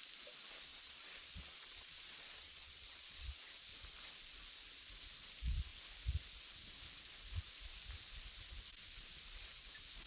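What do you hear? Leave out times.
Cicada chorus: a loud, steady, high-pitched drone.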